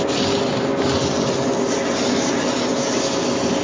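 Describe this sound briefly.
Hand rubbing on the wood of a guitar neck, working in a tinted oil finish.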